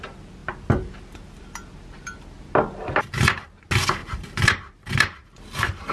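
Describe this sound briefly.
A kitchen knife chopping onion on a wooden cutting board.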